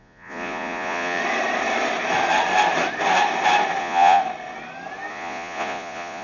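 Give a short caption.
Tabletop kitchen food processor running, its motor whining steadily as the blade chops almonds, dates, cardamom and honey with a splash of liquid into a cake-base paste.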